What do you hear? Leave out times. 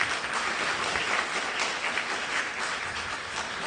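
Audience applauding.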